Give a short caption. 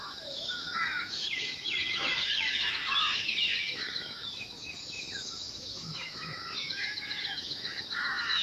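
Birds chirping and singing over a steady high-pitched buzz.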